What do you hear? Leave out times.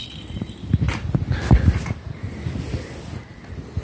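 A baby rummaging in a soft fabric bag of toys: rustling and handling noise, with a few sharp clicks of toys knocking together.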